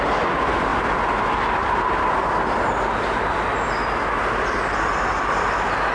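Class 37 diesel locomotive 37401's English Electric V12 engine working hard on the climb, out of sight: a loud, steady diesel din. A few faint bird calls come through about halfway through.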